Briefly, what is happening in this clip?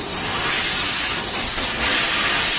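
Senfeng SF3015G fiber laser cutter cutting sheet metal: a loud, steady hiss of assist gas jetting from the cutting-head nozzle, with scattered short clicks.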